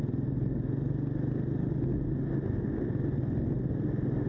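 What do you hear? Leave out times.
Mash 400 motorcycle's single-cylinder engine idling.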